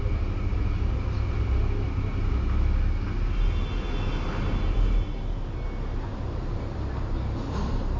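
Roller brake tester in a vehicle inspection lane, running with the car's wheels on the rollers during the brake test: a steady low rumble that drops in level about five seconds in.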